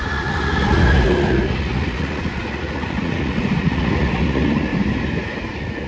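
Diesel passenger train passing at speed, its wheels running over the rails with a clickety-clack. It is loudest about a second in, then fades as it draws away.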